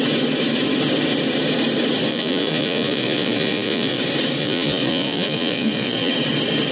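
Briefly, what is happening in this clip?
Freight cars (boxcars and covered hoppers) rolling past on the rails with a steady, continuous rumble and rattle of wheels. The sound comes from a live railcam stream playing on a screen.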